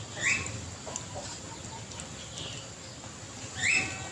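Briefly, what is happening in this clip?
Mouth sounds of someone eating rice and raw vegetables with their fingers: chewing, lip smacks and two sharp mouth clicks.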